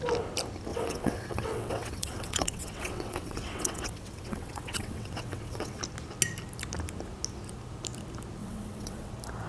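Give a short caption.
Close-miked chewing and wet mouth sounds of a person eating baked mushrooms in cream: many small clicks and smacks.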